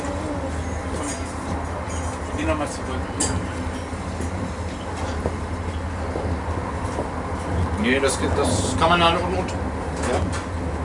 diner hannover-bielefeld
one of those guys bothering you with their cellphones, while you want to eat.
recorded apr 9th, 2009.
Hohnhorst, Germany